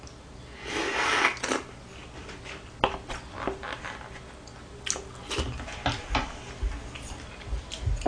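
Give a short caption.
Chopsticks and black plastic takeout lunchbox trays being handled during a meal: scattered clicks, taps and clatters.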